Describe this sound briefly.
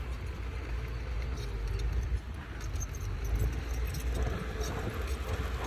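Heavy diesel earthmoving machinery, a bulldozer and a dump truck, running steadily with a continuous low rumble.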